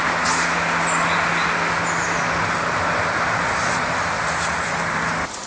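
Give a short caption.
Steady outdoor background hiss and low hum, with a few faint high bird chirps.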